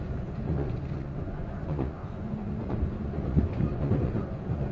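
Train running along the track: a steady low rumble with a few sharp knocks, the loudest about three and a half seconds in, and a brief low hum near the middle.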